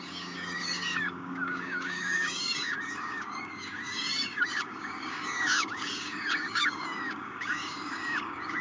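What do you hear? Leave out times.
Downy peregrine falcon chicks begging while an adult feeds them.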